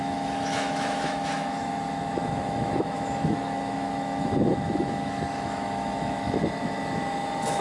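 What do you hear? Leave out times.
Electric long-belt wood sander running steadily, its motor and abrasive belt giving a constant hum with several fixed tones.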